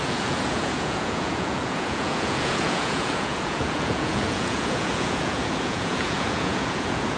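Ocean waves breaking along the shore, a steady rushing wash of surf.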